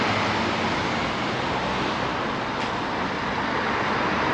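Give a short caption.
Street traffic: cars and buses passing in a steady stream, the sound swelling and ebbing as each vehicle goes by.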